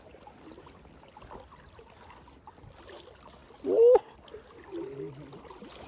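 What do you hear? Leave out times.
River water flowing and lapping steadily.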